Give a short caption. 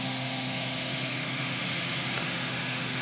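Hydraulic rock splitter working: the engine-driven hydraulic power unit runs steadily while the splitter's wedge forces the rock apart.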